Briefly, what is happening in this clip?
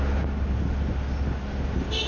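Low, steady engine and road rumble inside a jeep's cab.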